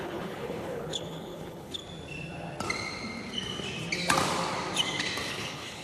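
A badminton rally: rackets strike the shuttlecock several times, with the sharpest hits about three and a half and five and a half seconds in. Shoes squeak briefly on the court floor between the hits, and the hits echo in the hall.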